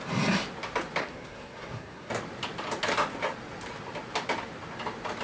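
Power cable of a Bissell carpet washer being unwound from the machine and gathered into loops: irregular light clicks, taps and rustles as the flex slides off and knocks against the plastic body and cable hooks.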